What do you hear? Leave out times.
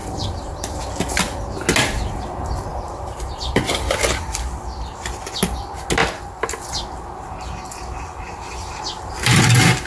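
Scattered rustling and scraping of gloved hands and a plastic scoop working fresh potting soil into a pot during repotting.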